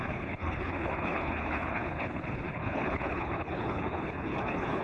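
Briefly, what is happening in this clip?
Steady roar of jet engines from a formation of jet aircraft flying past overhead.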